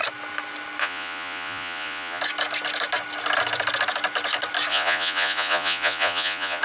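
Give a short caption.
Plastic slotted spatula scraping and tapping around a nonstick frying pan as beaten eggs are stirred and scrambled.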